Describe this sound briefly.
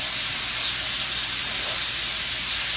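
Steady sizzle of food frying in hot oil in skillets on the stove, with salmon fillets searing and frozen cauliflower rice and mushrooms cooking down.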